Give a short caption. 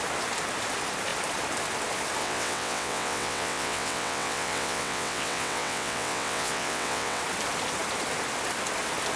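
Heavy rain falling steadily on corrugated metal roof sheets, an even, unbroken patter with no thunder.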